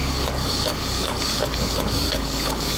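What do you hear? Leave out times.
Stuart Victoria single-cylinder horizontal mill steam engine (a model engine) running with a steady rhythmic mechanical clatter and a few louder clicks, on a boiler whose steam pressure is running low.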